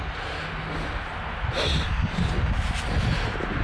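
Camera handling noise and wind rumbling on the microphone, with a brief rustle about two seconds in.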